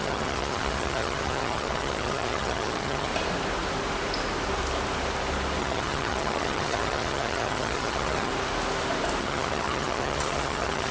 rainy day at Drill Hall, Portland, Dorset - rain at Drill Hall